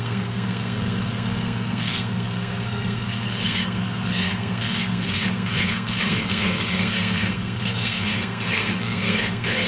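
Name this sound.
hand tool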